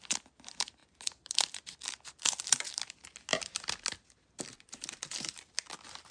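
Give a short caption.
Plastic trading card pack wrappers crinkling and tearing open.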